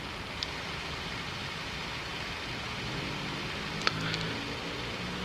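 CNC router's spindle running steadily as a 1/4-inch compression bit cuts a slot in wood in a ramping spiral, with a steady noise and a brief click about three and a half seconds in.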